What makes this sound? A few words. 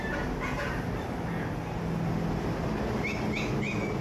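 dog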